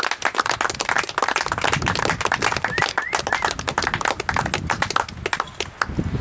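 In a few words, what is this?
applause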